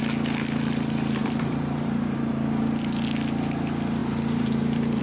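A machine runs with a steady low hum, under an uneven crackling scrape of broken floor tile being pushed across concrete.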